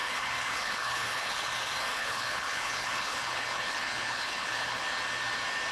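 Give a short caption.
Electric heat gun running steadily, blowing hot air onto convertible top material to soften it for stretching, with a constant fan whine over the rush of air.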